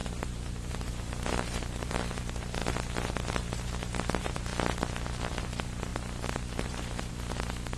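Steady electrical hum with hiss and crackling static, no program sound: the audio track has dropped out on this old video recording.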